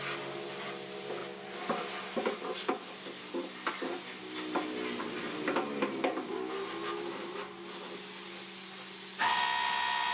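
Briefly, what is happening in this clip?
Light clicks and knocks of a spray gun and wooden cabinet shelves being handled over a low hum and hiss.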